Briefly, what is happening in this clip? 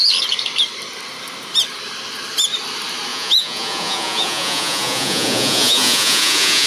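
Black kites calling.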